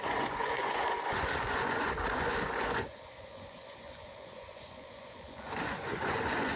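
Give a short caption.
Hand-cranked rotary drum grater grinding shelled walnuts into crumb, in three long spells of rasping cranking.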